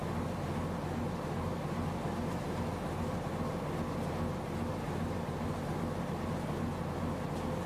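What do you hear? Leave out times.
Steady low drone of a ship's engine, several level tones over a wash of noise.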